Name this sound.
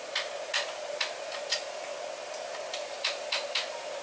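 clicking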